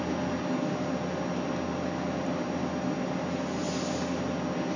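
Hitachi Seiki HT-25D CNC lathe humming steadily with its chuck at rest while the two-speed spindle is switched into high range, with a short hiss about three and a half seconds in and a sharp click near the end.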